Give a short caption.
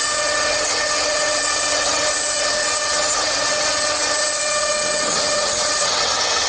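CNC router spindle running with its small bit routing grooves into a wood panel: a loud, steady whine with several held tones over the hiss of cutting.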